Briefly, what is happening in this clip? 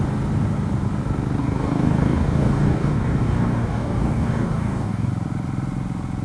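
KTM 690 SMC single-cylinder supermoto engine running under the rider, heard from the bike.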